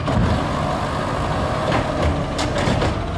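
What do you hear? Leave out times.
Automated side-loader garbage truck emptying a recycling cart.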